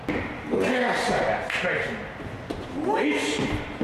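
Two loud bursts of voices calling out, with a few sharp smacks between them, typical of kicks and blocks landing in a sparring drill.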